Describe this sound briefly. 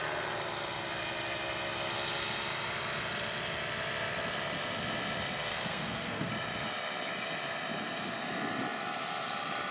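Paramotor engine and propeller droning overhead.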